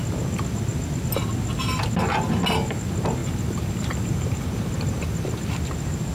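Spoons and forks tapping and scraping on metal camping plates as people eat, with a few louder clinks about two and a half seconds in.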